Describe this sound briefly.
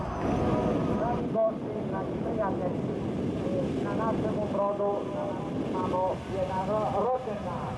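Engine of a passenger excursion boat rumbling as it pulls away from the quay.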